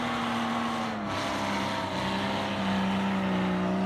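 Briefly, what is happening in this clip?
Off-road 4x4 engine revving hard while its wheels spin up a snowy, muddy hill.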